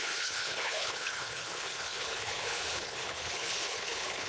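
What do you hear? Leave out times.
Rushing water of a shallow rocky stream.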